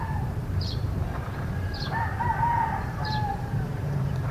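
Rooster crowing: one drawn-out crow about two seconds in, with the tail of another at the very start. A short high chirp repeats a little faster than once a second behind it, over a steady low hum.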